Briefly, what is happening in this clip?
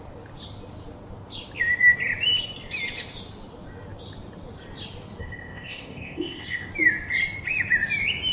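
Rock pigeons feeding on grain on concrete, their beaks tapping in rapid short ticks, with two loud bursts of wing flapping. Bird chirps come in several short spells, with a few low pigeon coos.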